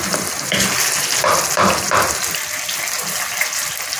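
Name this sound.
stirring spoon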